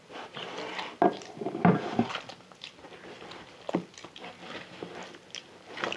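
A bare hand squeezing and slapping wet puff puff batter in a plastic bowl: soft irregular squelches and scuffs, with sharper slaps or knocks about a half, one and a half and three and a half seconds in.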